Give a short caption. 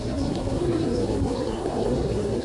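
Distant jet roar of a Mitsubishi F-2's single F110 engine in flight.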